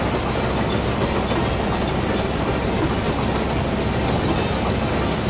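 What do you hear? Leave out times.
4x4 combine harvester running steadily under load while cutting standing crop, engine and cutting machinery heard from the operator's seat.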